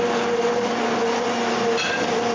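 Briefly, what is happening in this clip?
Beaver 6 metal-cutting band saw running, its blade sawing through a chain-clamped bundle of steel pipes: a steady sawing noise over a steady machine hum, with a couple of brief ticks.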